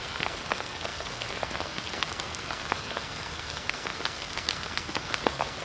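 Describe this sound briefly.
Steady rain falling on a tarp shelter and the forest around it, with many separate drops tapping close by.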